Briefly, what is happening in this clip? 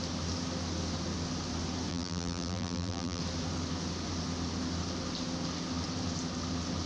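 Steady rain falling, a continuous even hiss with a constant low hum under it.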